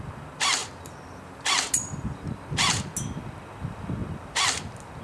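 DPMS Panther Arms M4 airsoft electric gun firing single shots on semi-auto: four short mechanical shots about a second apart, with a longer gap before the last.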